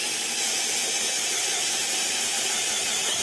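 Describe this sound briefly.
Worx WU377 cordless hammer drill boring a 40 mm hole in wood with an auger bit.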